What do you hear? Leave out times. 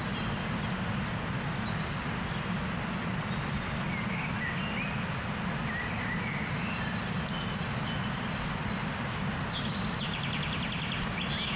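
Birds chirping and calling on and off, with a couple of quick trills, over a steady low rumble.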